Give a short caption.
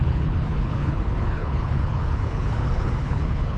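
Road traffic.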